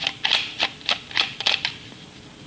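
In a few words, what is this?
screwdriver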